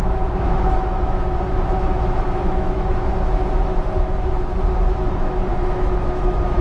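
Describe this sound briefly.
Interior sound of a New Flyer D60LFR articulated diesel bus under way, heard from inside the passenger cabin: a loud, steady drone with a few held humming tones from the engine and drivetrain.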